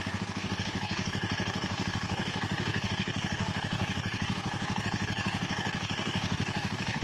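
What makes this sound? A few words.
motorcycle engine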